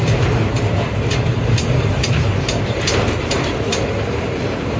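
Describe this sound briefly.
Heritage tram running on its rails, heard from the driver's cab.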